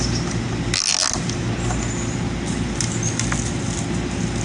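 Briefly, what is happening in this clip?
Nylon zip tie being threaded and pulled through its locking head: three quick plastic clicks.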